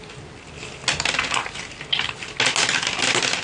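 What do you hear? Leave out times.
Green slime mixed with small plastic beads being squeezed and kneaded by hand, giving irregular wet crackles and clicks.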